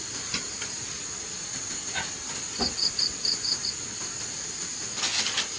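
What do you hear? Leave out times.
Insects chirping: a steady high drone.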